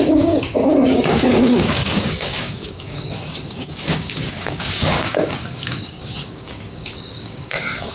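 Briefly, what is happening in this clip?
Pomeranian puppies play-fighting on newspaper.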